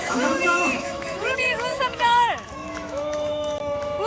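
An amplified voice shouting long, drawn-out calls through a public-address loudspeaker system, each syllable held for up to a second before falling away.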